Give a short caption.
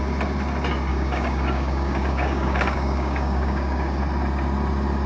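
Diesel engine of a Hitachi EX120 long-arm excavator running steadily with a low hum as the machine digs and shapes a ditch bank. A few sharp knocks are heard over it.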